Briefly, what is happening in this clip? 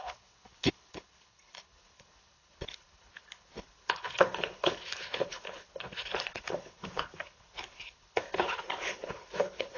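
Cardboard product boxes being handled by hand.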